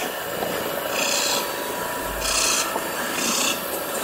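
Domestic cat purring faintly close to the microphone, in about three breaths roughly a second apart.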